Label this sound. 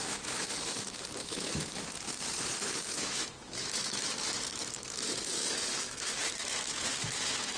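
plastic bag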